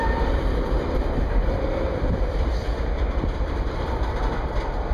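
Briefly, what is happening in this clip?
Freight train tank cars rolling past with a steady rumble of steel wheels on rail.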